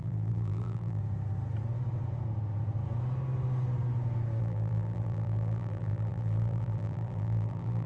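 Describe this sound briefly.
Snowmobile engine running under way, a steady drone whose pitch dips and rises a few times as the throttle eases and opens again.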